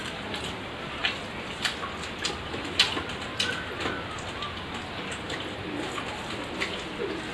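Eating by hand from steel plates: scattered light clicks and scrapes of fingers and rice against the metal, over a steady background hiss.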